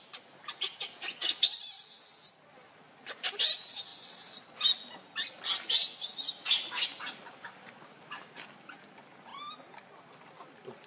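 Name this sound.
monkey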